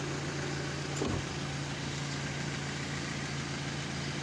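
Car engine idling steadily with a low hum while the car stands still. One brief, sharper sound cuts in about a second in.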